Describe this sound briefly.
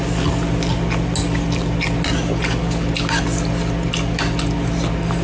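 A person eating noodle soup: slurping noodles, chewing with wet mouth smacks, and spoon clicks against the bowl.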